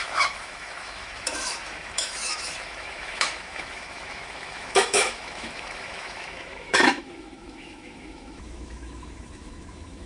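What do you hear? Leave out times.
Pork and vegetable pieces sizzling as they fry in a metal wok.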